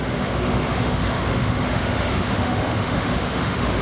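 Steady low rumble and hum of room background noise, picked up by the lectern microphone while nobody speaks.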